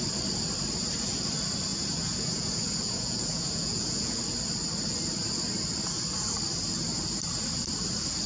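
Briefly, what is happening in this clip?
Steady high-pitched drone of insects, two even unbroken bands of sound over a low rumble.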